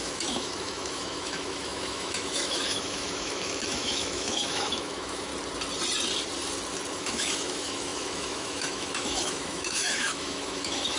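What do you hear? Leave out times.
A perforated steel spatula stirring and scraping spiced potato pieces around a nonstick kadai, with irregular scrapes and taps, while the masala sizzles as the potatoes are dry-roasted (bhuna) in it. A steady low hum runs underneath.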